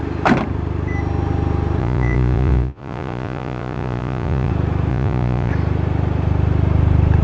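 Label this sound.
car engine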